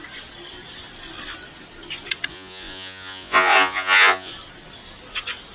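Dry leaf litter crunching and rustling underfoot: a sharp click about two seconds in, then a louder burst of crunching around three and a half seconds in, and a couple of faint ticks later.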